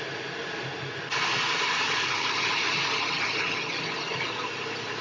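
Hair dryer blowing steadily over a low motor hum. About a second in it suddenly turns louder and hissier, then stays strong.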